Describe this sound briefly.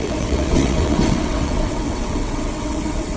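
SNCF B 82500 (Bombardier AGC) multiple unit rolling slowly into the platform.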